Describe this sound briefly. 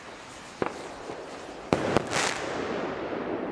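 Two Magnum Apollo firework rockets: a loud rushing hiss as they lift off.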